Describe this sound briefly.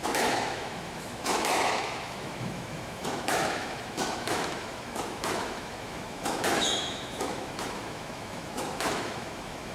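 Squash rally.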